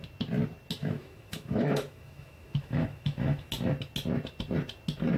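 Fluted pastry wheel rolling and pressing through sheeted dough onto a wooden board in quick short strokes, about three a second, cutting rows of slits for chebakia.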